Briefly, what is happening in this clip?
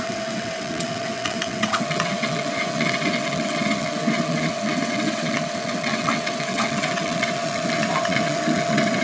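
Bambu Lab A1 Mini 3D printer running a print, with a steady whine and a low, busy rattle of the moving toolhead and bed.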